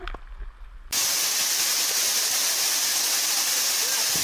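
Wind rumbling on the microphone with a few knocks, then about a second in a steady rushing hiss of falling water takes over, as from a waterfall into a rocky pool.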